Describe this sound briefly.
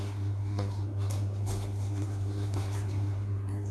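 A braided MagSafe charging cable being unwound and handled: light rubbing, rustling and a few small clicks, over a steady low hum.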